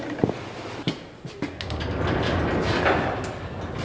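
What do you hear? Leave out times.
Metal clinks and knocks as a rebuilt engine is freed from its engine stand.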